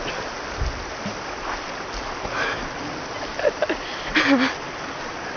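Steady rush of river water flowing over rocks, with a few short faint sounds over it through the middle.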